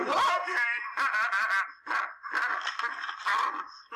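People laughing in several bursts with short pauses between, mixed with other voice sounds.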